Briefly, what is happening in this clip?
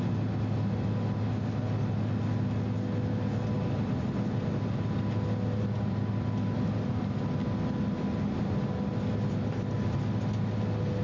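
Steady cabin noise inside a Boeing 767-300 taxiing on its twin engines at idle: an even low rumble with a steady mid-pitched whine over it.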